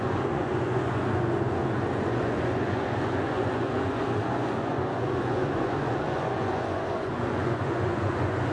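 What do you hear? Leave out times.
A field of dirt late model race cars with Chevrolet crate V8 engines running around the track together, heard as one loud, steady engine drone.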